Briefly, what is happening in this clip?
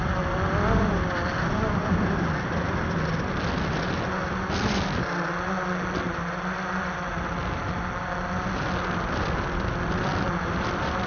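Multirotor camera drone's motors and propellers humming steadily, picked up by the camera mounted on it, with the pitch wavering as the drone manoeuvres.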